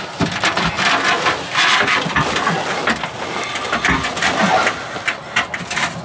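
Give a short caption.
Handling and rummaging noises in a wooden boat cupboard: irregular rustles, scrapes and sharp knocks as things are moved about.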